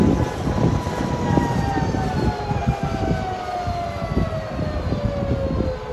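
Bell CH-146 Griffon helicopter's twin turboshaft engines winding down: a whine that falls steadily in pitch, over irregular low whooshes from the slowing main rotor.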